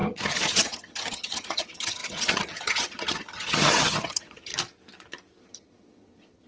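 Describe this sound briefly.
Frozen mixed vegetables (broccoli, cauliflower and carrot pieces) poured from a plastic bag into a pot: a rapid patter of hard frozen pieces clattering down, with the bag crinkling.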